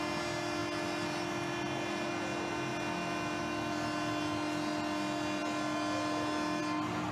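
Arena goal horn sounding in one long steady blast over a cheering crowd, signalling a home-team goal. The horn cuts off near the end.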